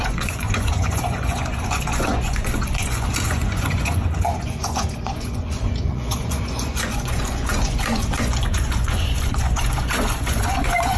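A pit bull eating raw chicken feet from a stainless steel bowl: wet chewing and smacking with irregular crunches and clicks.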